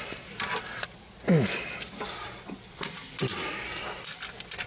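Clicks and clunks of a rear coil spring being pushed by hand into its seat on a BMW E36 M3's rear suspension, with two brief sounds falling in pitch, the louder about one and a half seconds in.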